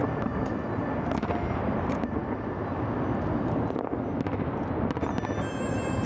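Aerial fireworks shells bursting in quick succession: a dense run of bangs and crackles over a continuous low rumble.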